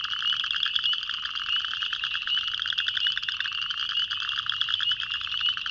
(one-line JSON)
{"title": "Lunsford Corner, Lake Maumelle, Arkansas, USA - Cricket frogs and spring peepers near Lake Maumelle, March 18, 2020", "date": "2020-03-18 19:45:00", "description": "March 18, 2020... recorded ~ 7:45 pm on warm evening after many days of rain, near Lake Maumelle, central Arkansas, USA. Cricket frogs and spring peepers are the main frog calls. Recorded using old Telinga microphones (obsolete) and a Sony D50 recorder.", "latitude": "34.91", "longitude": "-92.55", "altitude": "106", "timezone": "America/Chicago"}